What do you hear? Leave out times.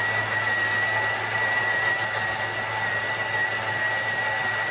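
Bimby (Thermomix) cooker-blender puréeing blanched broccoli into a cream. A click as the lid is locked on.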